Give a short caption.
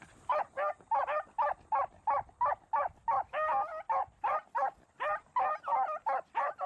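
Beagles baying as they trail a rabbit by scent.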